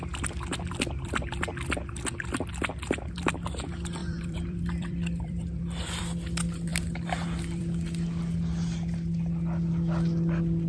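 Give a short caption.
A dog lapping water at the lake's edge.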